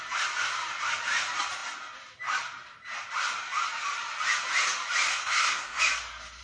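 Kyosho Mini-Z AWD radio-controlled car drifting on tiles: its small electric motor whines up and down in quick throttle bursts, about two a second, with its tyres sliding on the tile, and a brief lull about two seconds in.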